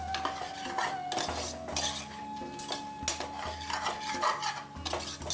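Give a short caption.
A perforated steel ladle scraping and clinking against the inside of a metal pressure cooker, stirring mutton with turmeric and chilli powder, in repeated strokes.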